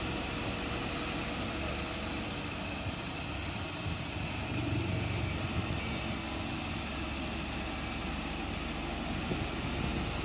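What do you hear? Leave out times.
Steady engine noise of a water tanker truck and earthmoving machinery running on a construction site.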